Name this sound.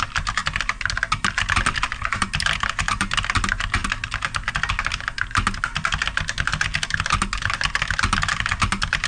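keyboard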